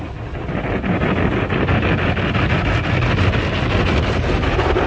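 Spinning car wash top brush slapping and scrubbing across a car's windshield and roof, heard from inside the car as a dense, rapid flapping. It grows louder about a second in and cuts off suddenly at the end.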